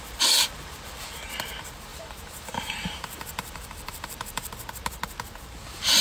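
Two short sniffs through the nose, about six seconds apart, with faint light ticks in between.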